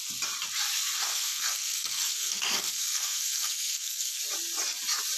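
Masala paste and ground spices sizzling in hot oil in a kadhai, with a metal ladle scraping the pan about twice a second as the masala is stirred and fried.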